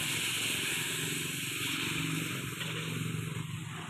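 Escabeche sauce of vinegar and seasonings poured into a hot wok of sautéed onions, sizzling loudly as it hits the oil. The sizzle starts suddenly and slowly dies down as the liquid comes to a bubble.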